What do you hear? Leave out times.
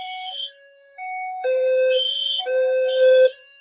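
Fire alarm sounding in alarm.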